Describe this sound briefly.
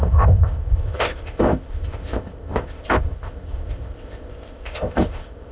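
Wooden shelf brackets being fixed to a wall and timber boards handled: a busy run of knocks, clacks and rubbing of wood.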